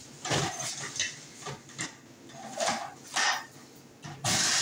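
A few light plastic clicks and knocks as the blender jar is seated on its base, then near the end an electric blender switches on and runs steadily, grinding mint, coriander and green chillies with water into chutney.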